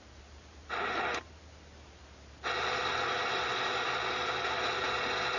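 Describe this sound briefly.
Pioneer car radio scanning the medium-wave AM band. Faint, nearly quiet gaps are broken by two short bursts of noise as the scan briefly stops on frequencies.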